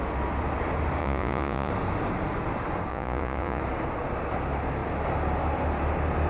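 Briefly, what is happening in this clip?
Motorcycle engine running steadily while riding, mixed with road and wind noise.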